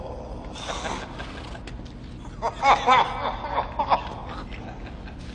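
A person chuckling softly: a few short laughs in quick succession a little under halfway through, over a faint steady background.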